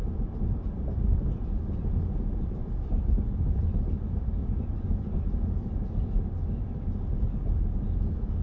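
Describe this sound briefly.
Steady low rumble of a car driving along a road: engine and tyre noise with no sharp events.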